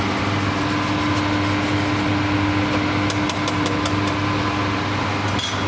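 Steady hum of a commercial kitchen's extraction fan, with a handful of light metallic clicks of utensils against steel about halfway through.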